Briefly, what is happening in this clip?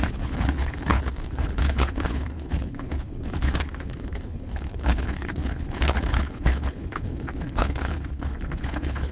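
Wind buffeting the camera microphone on a mountain bike riding a rutted dirt track, a heavy constant rumble, with frequent irregular sharp knocks and rattles as the bike and camera jolt over the bumps.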